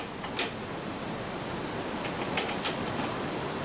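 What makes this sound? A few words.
metal clamp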